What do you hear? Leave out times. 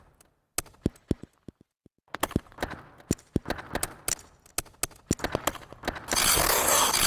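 Ice skate blades on ice.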